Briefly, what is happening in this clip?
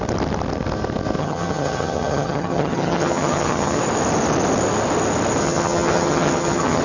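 Helicopter noise as heard aboard the aerial camera helicopter: a steady rumble and rush with faint steady tones.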